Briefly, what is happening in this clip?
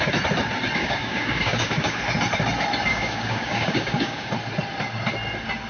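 Avanti West Coast electric passenger train passing, its wheels clattering rapidly over rail joints and points.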